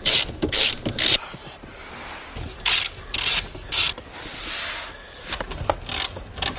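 Hand ratchet with a socket and extension clicking in several short runs, with a quicker run of clicks near the end, as it loosens the 10 mm bolts that hold a car's factory radio in the dash.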